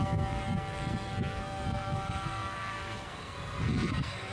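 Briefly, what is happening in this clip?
Brushless electric motor and propeller of a large radio-controlled foam flying wing whining steadily in flight.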